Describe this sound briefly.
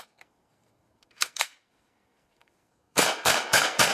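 A few clicks as the 9mm Chiappa M1-9 carbine is loaded.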